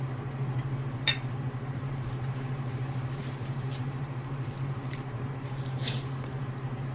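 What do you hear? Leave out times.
Home furnace running: a steady, unchanging hum.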